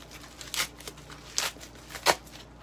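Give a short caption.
Paper and plastic packaging being handled and crinkled as a mail-order package is unpacked: a few sharp crackles.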